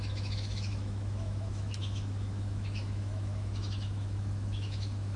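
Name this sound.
animal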